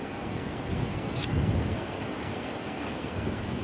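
Steady rushing outdoor background noise, with a low rumble swelling briefly about one and a half seconds in, just after one short sharp click.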